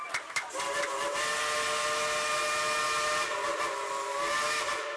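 Whistle of the coal-fired steam locomotive Engine 70 'Cinderella' sounding one long blast of several tones at once, with steam hissing alongside. It starts about a second in and cuts off near the end.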